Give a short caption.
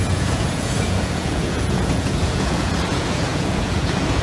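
A train rolling past, making a steady rushing rumble with no distinct horn or wheel clicks.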